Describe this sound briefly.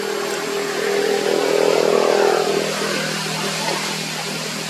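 A motor vehicle's engine running.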